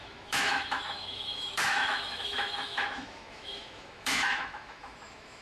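Pliers striking a screwdriver wedged in a mixer grinder's threaded motor coupler: three sharp metallic blows with a short ring after each, knocking the coupler clockwise to unscrew it. The coupler is jammed and does not give.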